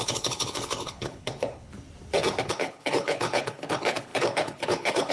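A steel knife blade scraped rapidly back and forth across the aluminium side frame and glass back of an iPhone 8 Plus in a scratch test. It makes a fast rasping run of strokes, with a short pause about one and a half seconds in.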